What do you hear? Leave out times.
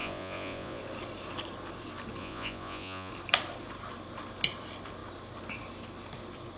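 A person eating spaghetti.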